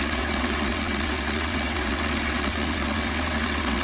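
Warco WM180 lathe running steadily, its motor and spindle humming at about 950 rpm.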